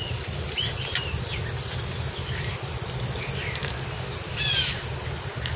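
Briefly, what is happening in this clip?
A steady, high-pitched chorus of insects, with a low hum underneath. A few sharp clicks break in.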